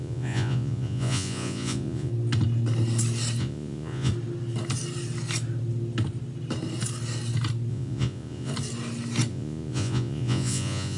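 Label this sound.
knife sharpener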